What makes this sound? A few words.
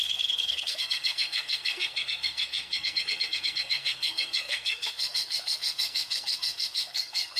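leafbird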